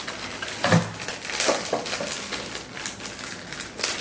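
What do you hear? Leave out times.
Plastic parts bags crinkling and rustling as they are handled, with irregular light clicks and clatter of small parts.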